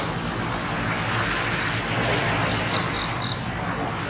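Steady outdoor background hiss with a faint, constant high whine, and three short high chirps close together about three seconds in.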